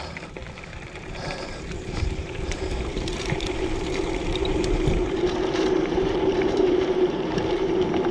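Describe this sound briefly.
Mountain bike rolling downhill on a dry dirt trail: knobby tyres running over dirt and loose stones with scattered clicks and rattles, wind noise on the microphone, and a steady hum.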